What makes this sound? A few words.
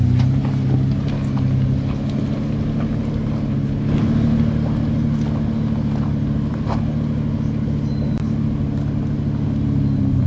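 car engine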